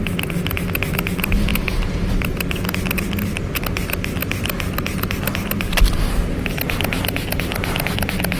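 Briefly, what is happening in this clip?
Trigger sprayer of a K&N Power Kleen filter-cleaner bottle squeezed over and over, spritzing cleaner onto a cotton-gauze air filter in a steady run of quiet clicks and spray hiss, with a couple of louder knocks.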